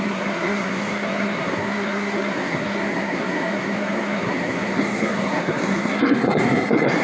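Steady machinery hum with a constant low tone and a fainter high tone, like large ventilation or generator plant. Wind buffets the microphone about six and a half seconds in.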